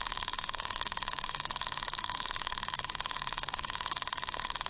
Suvernai, Lithuania, underwater
Underwater activity. Over water kids are heard as well:)
Klaipėdos apskritis, Lietuva, July 2022